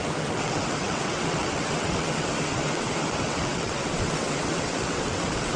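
Steady rushing of a rocky mountain stream's running water, an even hiss with no separate events.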